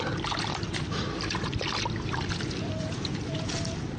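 An arm and hand groping in a muddy, water-filled hole: wet squelching and small splashes of muddy water, with many short irregular smacks.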